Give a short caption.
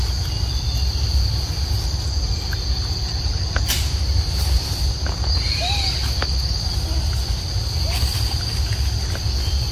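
Forest ambience: a steady high-pitched insect drone.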